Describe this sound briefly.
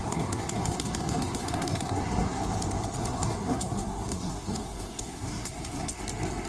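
Engine of a utility vehicle running as it drives slowly past, a steady clattering rumble that carries on as the next parade vehicle follows.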